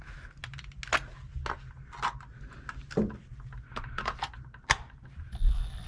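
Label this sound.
cordless drill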